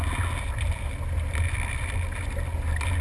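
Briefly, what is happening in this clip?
Motorboat under way: a steady low engine rumble with wind buffeting the microphone.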